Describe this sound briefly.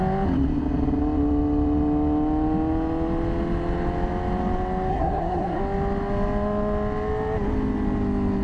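Yamaha R6 inline-four with an SC Project aftermarket exhaust, under way. Its revs climb and drop sharply at gear changes several times, fall away as the throttle eases.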